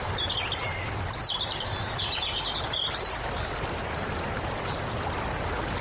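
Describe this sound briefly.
Small birds chirping in short, scattered calls over a faint steady hiss of outdoor background noise.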